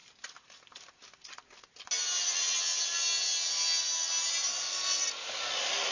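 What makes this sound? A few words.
power saw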